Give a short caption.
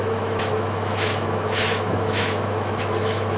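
Wheat tortilla cooking in a dry crêpe pan on an electric hob: a steady electrical hum under scattered light crackles and ticks as the dough cooks and is turned by hand.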